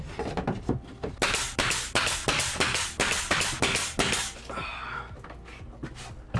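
Pneumatic nail gun firing a quick run of nails into the ceiling boards, about five sharp shots a second for roughly three seconds, with a few lighter knocks before it.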